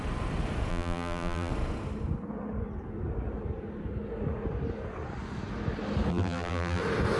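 Engine and road noise from a moving vehicle: a steady drone that swells louder near the end.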